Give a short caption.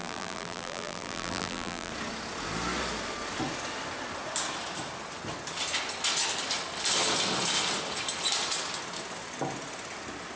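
A van's engine running.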